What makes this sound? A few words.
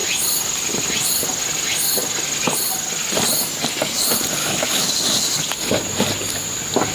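chopping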